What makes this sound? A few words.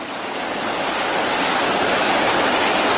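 rushing noise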